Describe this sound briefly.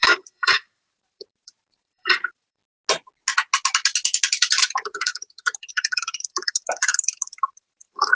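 Hand-cranked Erlbacher circular sock knitting machine clicking during a cast-on: several separate sharp clicks.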